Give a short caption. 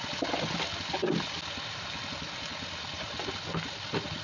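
Oil sizzling as onion masala fries in a non-stick kadhai, with a spatula scraping and tapping the pan.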